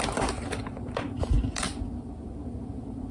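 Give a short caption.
Handling noise of packaging.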